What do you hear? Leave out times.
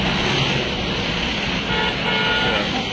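A convoy of police jeeps and SUVs driving past, with steady engine and tyre noise.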